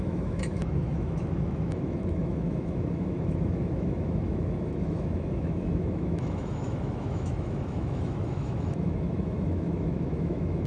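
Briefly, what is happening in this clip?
Steady cabin noise of a jet airliner in cruise: an even rush of engines and airflow with a low, constant hum, and a faint click or two.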